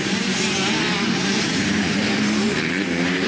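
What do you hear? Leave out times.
Several dirt bike engines revving on a motocross track, overlapping, their pitch rising and falling with each throttle change as the bikes race past.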